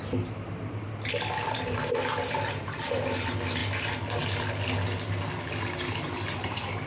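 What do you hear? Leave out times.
Water poured in a steady stream from a steel pot into a pressure cooker, splashing into the pool gathering around the coconut inside, filling it to about half the coconut's height.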